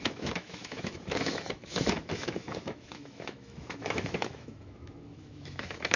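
Paper and plastic shopping bags rustling and crinkling irregularly as they are handled and opened, with the loudest crinkles about one and a half seconds in and again shortly before the end.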